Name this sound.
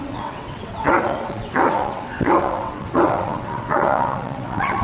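dog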